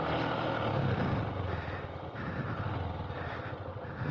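Motorcycle engine running at low revs, getting quieter about halfway through.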